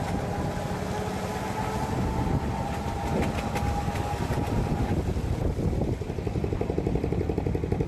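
Small vehicle engine running, heard from aboard a motorized three-wheeler. A fast, even putter comes in over the last two seconds.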